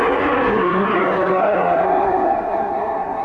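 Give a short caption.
Large gong on a stand played with a mallet, swelling into a long ringing wash of many overlapping tones. It dies down.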